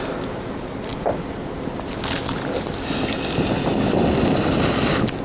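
A person blowing steadily into a small wood-burning camp stove for about three seconds, feeding air to a smouldering fire of wet wood so that it flares back into flame; the blowing stops abruptly near the end. A single small click comes about a second in.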